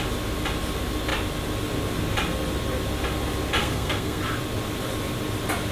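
Whiteboard marker writing on a whiteboard: a few light, irregularly spaced taps and short scratches as the tip meets the board for each letter stroke.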